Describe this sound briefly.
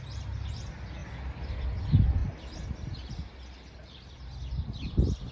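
Small birds chirping, many short high calls in quick succession.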